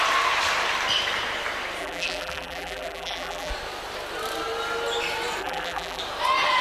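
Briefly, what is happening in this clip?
Basketball arena sound during play: voices of players and crowd echoing in a large hall, with a few basketball bounces on the hardwood court.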